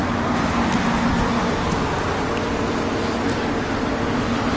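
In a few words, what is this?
machine hum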